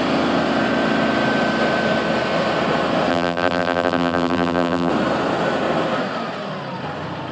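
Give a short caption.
Diesel engine of a Hyster container top loader running steadily.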